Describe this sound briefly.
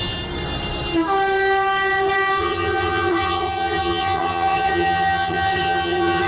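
Truck air horns blaring in long held blasts, more than one horn overlapping.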